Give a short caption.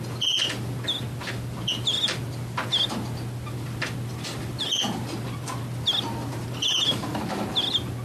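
Canary nestlings chirping: short, thin peeps at irregular intervals, a couple of them louder, with faint ticks of the chicks shifting in the nest, over a low steady hum.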